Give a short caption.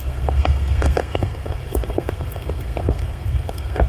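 Macaques chewing and biting crisp cucumber pieces.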